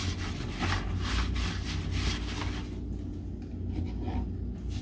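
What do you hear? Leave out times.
Hands squeezing and kneading soft wheat-flour tortilla dough in a plastic bowl.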